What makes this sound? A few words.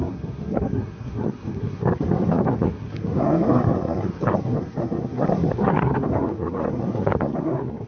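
wind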